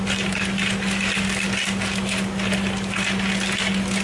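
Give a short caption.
Clear plastic zip-top bag crinkling and rustling in short, irregular bursts as it is handled and pulled out of a cardboard box, over a steady low hum.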